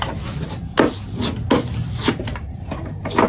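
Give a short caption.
Tortilla press being worked by hand: scattered knocks and clacks as the press is shut and opened and the dough is handled, with a few short, louder rustling bursts, over a steady low rumble.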